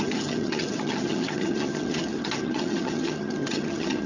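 Hand-twisted four-peppercorn grinder cracking peppercorns: a quick, irregular run of dry clicks that stops near the end. Under it, a dual-basket air fryer's fan runs with a steady hum while it cooks.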